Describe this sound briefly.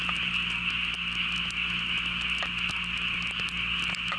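Dense chorus of frogs calling continuously, with scattered faint clicks and crackles over it.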